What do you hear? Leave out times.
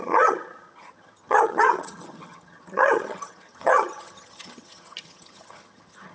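Dogs play-fighting, barking in short bursts, often two or three barks in quick succession.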